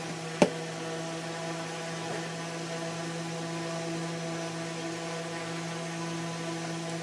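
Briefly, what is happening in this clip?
Kitchen knife and fingers working flaked fried dried fish on a plastic cutting board: scattered light taps and clicks.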